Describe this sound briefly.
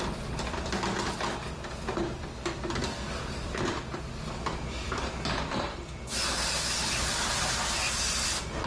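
A scrubber rasping and rubbing around the cups of metal muffin tins by hand, with frequent small clanks and knocks of the tins on a stainless-steel counter, over a steady low hum of commercial kitchen machinery.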